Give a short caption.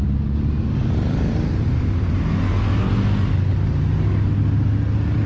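Motorcycles riding past in a parade, many engines running together with repeated revving and engines rising and falling in pitch as they pass.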